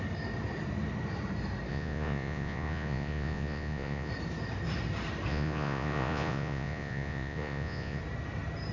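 Jet aircraft noise on the airport apron, heard through the terminal window glass: a steady high-pitched whine over a low rumble, swelling a little about halfway through.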